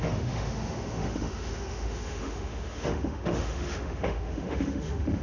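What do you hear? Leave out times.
Tobu Urban Park Line local train heard from inside the carriage while running: a steady low rumble of wheels on rail.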